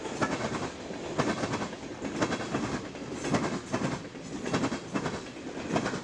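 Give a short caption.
Freight cars of a passing manifest train, autoracks, covered hoppers and tank cars, rolling by: a continuous rumble with a steady stream of clicks as the steel wheels pass over rail joints.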